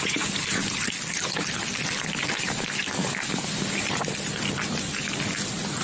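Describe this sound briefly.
Chunks of meat sizzling on a charcoal grill.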